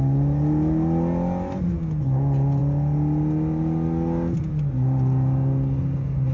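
9th-gen Honda Civic Si's 2.4-litre four-cylinder engine accelerating hard, heard from inside the cabin. The engine note climbs, drops at an upshift about a second in, climbs again, then drops at a second shift about four seconds in and runs at a steady pitch.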